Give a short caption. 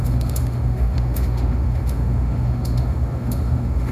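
Miniature poodle puppy eating dry kibble from a bowl: small, irregular crunches and clicks throughout. Under it runs a steady low hum.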